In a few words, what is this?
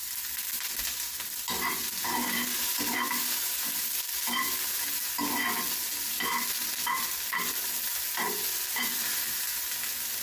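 frying pan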